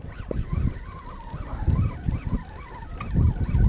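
Wind buffeting the microphone in uneven low gusts on an open boat deck. A faint, thin, wavering whine rises and falls through most of the middle.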